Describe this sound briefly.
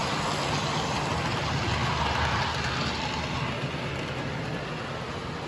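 Hornby OO gauge model diesel locomotives running round the layout.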